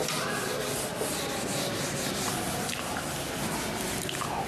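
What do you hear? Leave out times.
Whiteboard eraser rubbing steadily across a whiteboard, wiping off marker writing.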